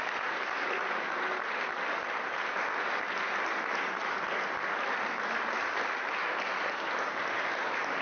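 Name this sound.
audience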